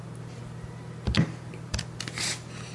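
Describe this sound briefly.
Keys of a TI-83 Plus graphing calculator being pressed: about five short, sharp clicks at uneven spacing over a faint steady low hum.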